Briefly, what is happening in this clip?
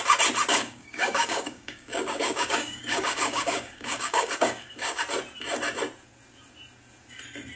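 Hand file rasping on a small piece of a bangle bracelet that is braced against a wooden block.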